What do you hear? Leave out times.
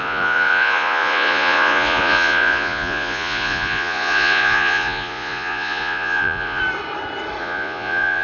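Radio-controlled model jet's engine running at speed overhead, a steady high whine whose pitch wavers as the jet manoeuvres.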